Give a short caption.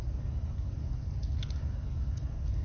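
Steady low background rumble.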